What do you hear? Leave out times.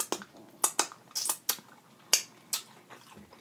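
Close-up mouth sounds of a person chewing food: wet clicks and lip smacks.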